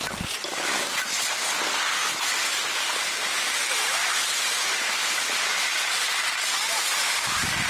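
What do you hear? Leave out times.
Steady hiss of wind and skis sliding on snow.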